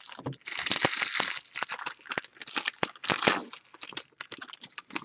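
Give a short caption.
Allen & Ginter baseball card pack wrappers being torn open and crinkled by hand, in bursts of crackling and tearing with short pauses between them.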